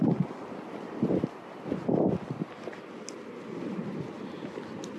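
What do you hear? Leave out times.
Breeze buffeting the built-in microphone of a phone.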